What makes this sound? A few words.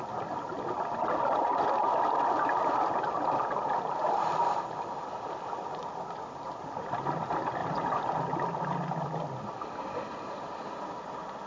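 scuba bubbles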